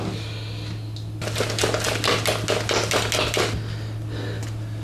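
Spoon beating cake batter in a mixing bowl: a quick run of clicking taps against the bowl, about five a second, lasting roughly two seconds in the middle.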